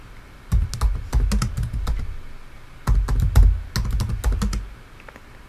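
Typing on a computer keyboard: a run of quick key clicks that starts just under a second in and stops about a second before the end.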